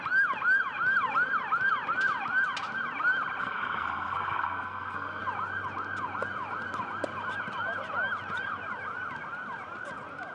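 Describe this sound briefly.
Emergency vehicle siren: a held tone that falls in pitch.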